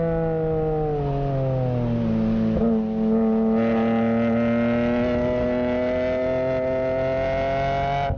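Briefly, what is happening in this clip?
BMW E46 M3's 3.2-litre S54 straight-six, heard from inside the cabin at full throttle and on the brakes.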